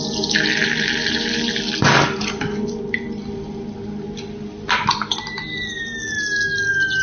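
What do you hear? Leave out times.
Liquid activator squirted from a plastic squeeze bottle into a measuring spoon, splashing and dripping into the bowl below, in two pours. Each pour carries a thin tone sliding slowly down in pitch. A sharp knock comes between them.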